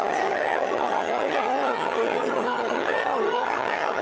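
A crowd of many voices talking and calling out over one another, with no single voice standing out.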